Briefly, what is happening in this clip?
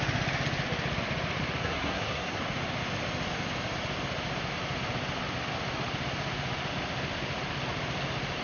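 Cars and motor scooters idling in street traffic, with a steady low engine hum.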